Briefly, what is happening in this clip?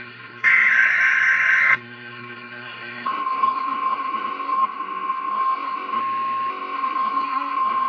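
NOAA Weather Radio alert tones over a radio hiss that fades in.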